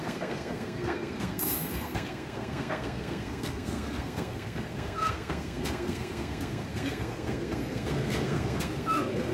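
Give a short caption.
Freight train of coal hopper wagons rolling past close by.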